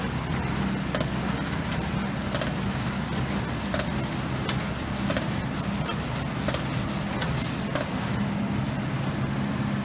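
ODB truck-mounted leaf vacuum running steadily with a low, even drone from its engine and fan. Irregular short clicks and knocks come through as leaves and debris are sucked up the intake hose.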